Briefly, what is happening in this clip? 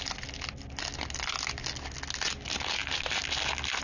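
Foil wrapper of a 1992-93 Fleer Ultra Hockey card pack being torn open and crinkled by hand: a continuous crackling rustle with sharper, louder tears scattered through it.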